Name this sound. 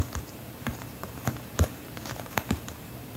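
phone typing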